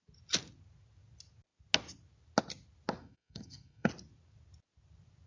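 Light clicks and taps from hard plastic Littlest Pet Shop figurines being handled and set down, about five spaced over several seconds, with a faint low hum between.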